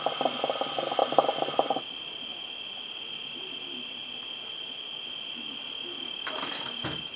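Hookah water bubbling rapidly as smoke is drawn through the hose, stopping about one and a half seconds in. Crickets chirp steadily behind it.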